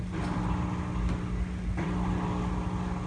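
Small battery motor of a motorized spinning-mouse cat toy whirring steadily and quietly while cats paw at it.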